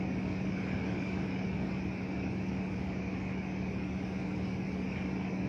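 Steady low drone of ship's machinery: a constant hum over an even rumble, unchanging throughout.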